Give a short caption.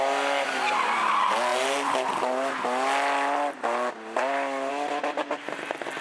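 BMW E30 rally car's engine revving hard, its pitch sweeping up and down several times.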